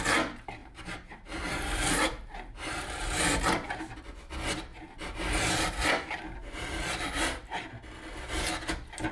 Umeå. Violin makers workshop.
Planing the wood (spruce). Binaural mics.